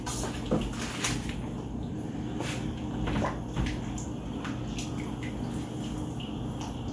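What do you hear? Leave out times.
Sauce being whisked in a metal wok: scattered light taps and scrapes of the whisk against the pan with soft liquid swishing, over a steady low hum.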